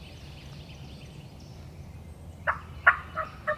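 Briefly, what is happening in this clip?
Turkey yelping.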